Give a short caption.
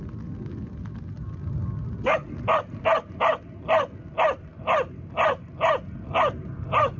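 A border collie barking on a silent hand cue.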